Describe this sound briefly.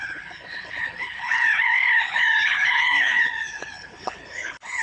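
Several gamefowl roosters crowing over one another, one crow starting as another ends, so the calls run on almost without a break.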